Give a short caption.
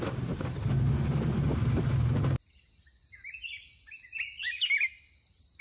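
Motorbike engine running on a dirt track.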